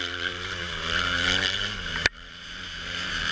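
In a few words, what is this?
motorcycle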